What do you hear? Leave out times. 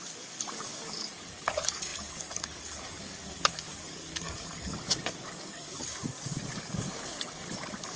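Feet and hands moving through shallow muddy water: sloshing, squelching and trickling, with scattered small clicks.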